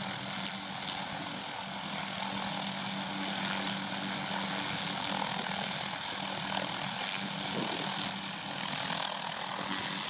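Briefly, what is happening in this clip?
Light helicopter's engine and main rotor running steadily.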